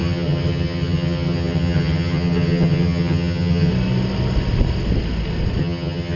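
Car engine running steadily with road and wind noise, picked up by a camera mounted on the car's hood as it drives.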